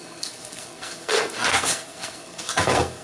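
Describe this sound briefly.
Kitchen containers handled on a countertop and against a glass bowl while salt is added to chopped onions.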